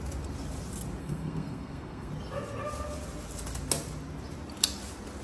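Two sharp snips of a cutting blade through vine branches, a little under a second apart near the end, over a faint low rumble.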